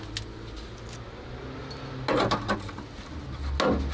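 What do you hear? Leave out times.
A hand tool prying and bending at the rusty steel lip of a car's rear wheel arch: irregular sharp metal clicks, knocks and scrapes in clusters.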